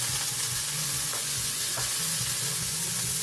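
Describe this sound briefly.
Chopped red onion sizzling in olive oil in a frying pan.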